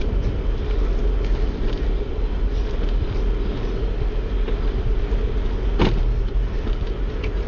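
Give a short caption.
Riding noise from a bicycle on a rough paved path: a steady rumble of tyres rolling and wind on the microphone.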